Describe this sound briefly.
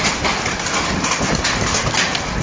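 Hailstorm: hail and heavy rain pelting the ground, a dense steady hiss dotted with many sharp clicks of hailstones striking.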